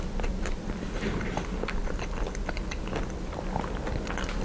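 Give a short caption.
Close-miked chewing and biting of poutine (French fries, cheese curds and gravy), with many small sharp mouth clicks throughout.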